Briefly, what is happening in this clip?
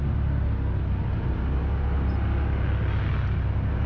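Off-road vehicle engine running at a steady, even drone as it drives a dirt trail, heard from on board.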